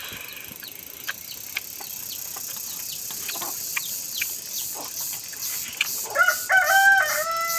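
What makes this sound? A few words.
rooster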